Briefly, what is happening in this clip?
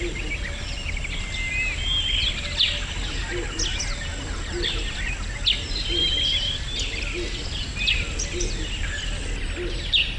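Several small birds chirping and singing together in a continuous chorus.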